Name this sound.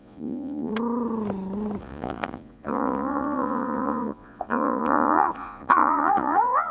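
dog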